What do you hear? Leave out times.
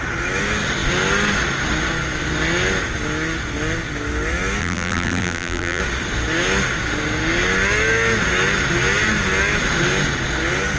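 Arctic Cat M8000 Sno Pro snowmobile's two-stroke twin engine running hard through deep powder, its revs rising and falling over and over as the throttle is worked.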